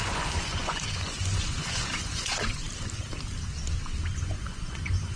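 Water sloshing and splashing over a low steady rumble, with one sharper splash about two and a half seconds in and scattered faint clicks.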